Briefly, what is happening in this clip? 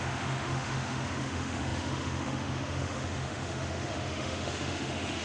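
Diesel-hauled passenger train rolling away along the track, a steady rumble of wheels on rails with a low hum, slowly fading as the coaches recede.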